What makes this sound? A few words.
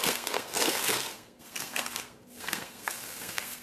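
paper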